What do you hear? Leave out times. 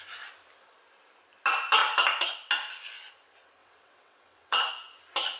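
Metal spoon scraping thick red pepper paste out of a small cup, in short bursts of scrapes and clinks with quiet gaps between.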